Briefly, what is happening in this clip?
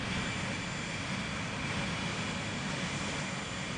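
Boeing 737 jet engines running steadily at low power with a constant whine, as the airliner taxis onto and lines up on the runway.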